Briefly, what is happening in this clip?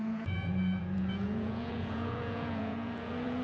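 Several rally cars driven hard one after another, among them a Subaru Impreza and a Renault Clio N5: engines revving up and dropping back through gear changes, with tyre squeal.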